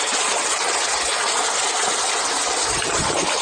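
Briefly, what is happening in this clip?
Steady rush of water from a waterfall, building slightly over the stretch.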